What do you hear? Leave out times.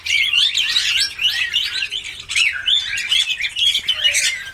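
Red-rumped parrots chattering in a cage.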